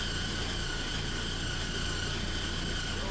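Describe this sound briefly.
Steady laundromat machine noise, washers or dryers running, with a low hum and a thin high whine.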